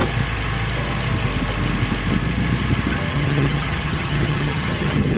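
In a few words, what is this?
car engine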